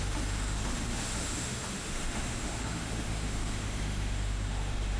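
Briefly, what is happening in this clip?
Heavy construction machinery engine running steadily with a constant low hum, under a wide noisy layer of work noise.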